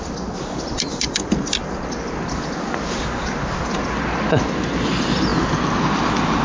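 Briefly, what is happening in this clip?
Gear being handled on a plastic kayak.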